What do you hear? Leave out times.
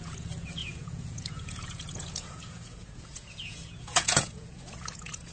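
Hands swishing raw chicken pieces in a steel bowl of water, with splashing and dripping as pieces are lifted out.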